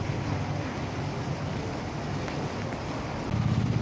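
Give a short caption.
Floodwater rushing steadily over a submerged river bridge.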